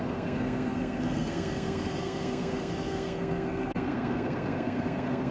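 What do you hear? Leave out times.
CP Series 1400 diesel locomotive running with a steady engine note.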